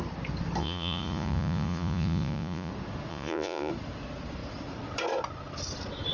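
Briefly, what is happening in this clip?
Street traffic: a steady rumble of passing vehicles.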